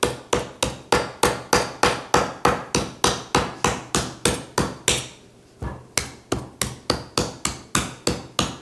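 A chef's knife chopping repeatedly into a young coconut's hard exterior, about three to four sharp strikes a second. There is a short pause about five seconds in, then the chopping resumes a little softer.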